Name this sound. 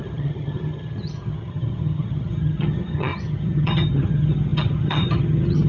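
rooster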